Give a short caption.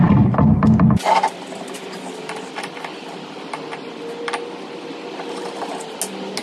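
Scattered small metal clicks and taps of a screwdriver and pliers working painted-over screws and hinges loose from wooden furniture parts.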